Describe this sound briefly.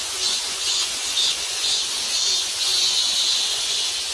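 Insects chirring in woodland.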